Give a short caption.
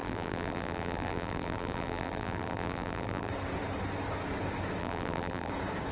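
Train running: a loud, steady rumble with a low hum, unchanging throughout.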